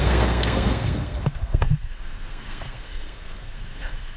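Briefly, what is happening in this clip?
Sea surf washing against rocks, with heavy wind rumble on the microphone.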